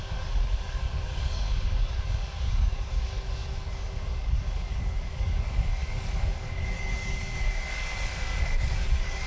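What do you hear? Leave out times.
Jet airliner engines running loudly as a plane passes on the runway: a steady rush of noise over a heavy low rumble.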